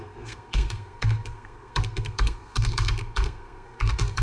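Typing on a computer keyboard: irregular keystrokes, some in quick clusters of two or three, as a short line of text is entered.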